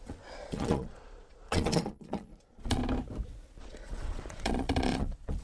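Bar clamps being slid along and tightened on a wooden frame: several separate scrapes, clicks and knocks of the metal clamps against the wood.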